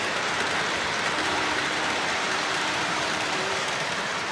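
O scale model freight cars rolling past on metal track, a steady rushing clatter of wheels on rails.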